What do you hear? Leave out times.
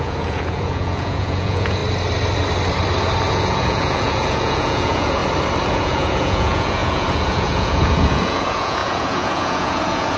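John Deere 8370R tractor's six-cylinder diesel engine idling steadily.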